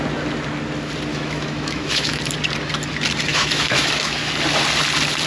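A round fishing magnet on a rope is thrown out and splashes into the harbour water about four seconds in, after a flurry of light clicks and rustles as the rope runs out. A steady low hum runs underneath.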